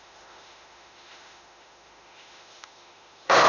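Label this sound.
armoured vehicle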